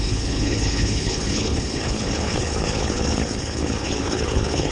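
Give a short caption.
A Kubota B2601 compact tractor's three-cylinder diesel running steadily under load while its front-mounted mid-PTO snowblower churns through deep snow and blows it out the chute.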